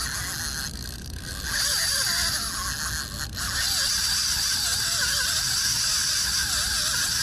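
Spinning reel's drag buzzing steadily as a big fish takes line off a very light drag. The buzz drops away briefly about a second in, then resumes.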